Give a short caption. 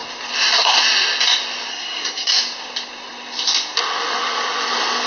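LEGO Mindstorms NXT label dispenser at work: its plastic LEGO mechanism clicks and clacks as it feeds the label tape.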